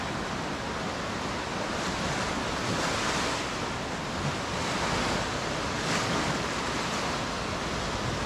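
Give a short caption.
Sea waves breaking and washing up the beach.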